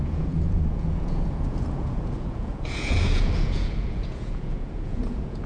saint Jilji church in Staré město
soundscape from entrance and interiour of the church of saint Jilji in Husova street
Prague-Prague, Czech Republic